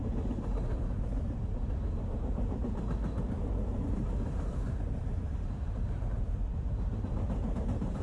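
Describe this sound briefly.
Loaded container cars of a freight train rolling past: a steady rumble of steel wheels on the rails, with faint repeated clicks.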